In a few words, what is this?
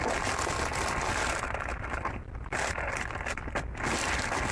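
plastic bag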